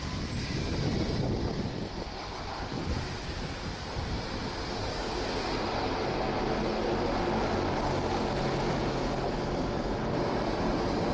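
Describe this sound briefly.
Twin jet engines of a Batik Air Airbus A330 airliner during landing: a continuous jet roar with a faint high whine as it comes in low and touches down.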